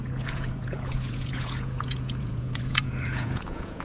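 A boat engine running steadily out on the water, a low hum that cuts off suddenly about three and a half seconds in, with scattered small clicks and ticks close by.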